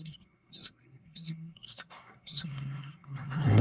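Newly hatched Muscovy ducklings peeping: short, high chirps repeating about twice a second.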